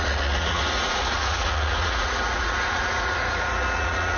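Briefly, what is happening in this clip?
Ariens Mammoth's engine running steadily with a whine as it pushes wet snow with its V-plow.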